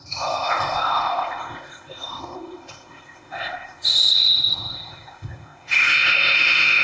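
A referee's whistle blows once, briefly, about four seconds in. About two seconds later the gym's scoreboard buzzer sounds loudly for about a second and a half. Voices are heard at the start.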